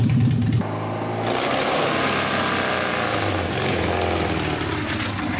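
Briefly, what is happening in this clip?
Motorcycle engines running and revving with a low rumble.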